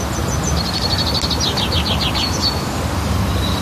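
A bird in the background calling in a rapid trill of short high notes, about eight a second, for roughly two seconds, over steady outdoor background noise. A single sharp click comes about one and a half seconds in.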